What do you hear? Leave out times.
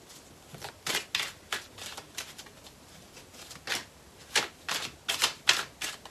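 A deck of tarot cards being shuffled by hand: soft, quick card slaps and clicks in irregular runs, with short pauses between them.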